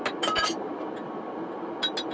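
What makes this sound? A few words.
hammer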